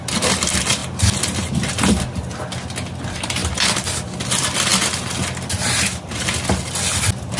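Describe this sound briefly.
Plastic freezer bags and plastic film crinkling and rustling in irregular bursts as they are handled.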